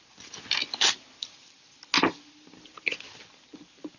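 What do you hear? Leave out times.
Scattered faint clicks and short rustles of handling at a desk.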